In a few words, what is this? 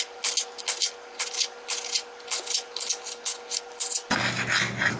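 kitchen knife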